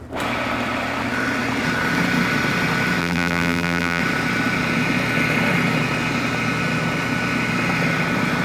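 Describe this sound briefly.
Food processor pureeing boiled parsnips with a little of their cooking liquid into a rough mash.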